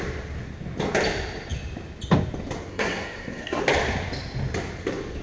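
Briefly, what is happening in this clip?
Squash rally.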